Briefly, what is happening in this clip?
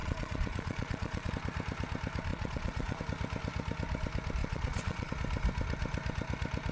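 Single-cylinder diesel engine of a two-wheel walking tractor running steadily, a rapid even chugging of firing strokes.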